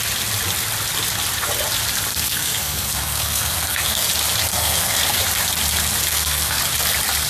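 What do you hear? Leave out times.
Rain falling steadily, with water overflowing from a rain gutter and dripping and splashing onto the wet ground: an even hiss dotted with many small drip ticks.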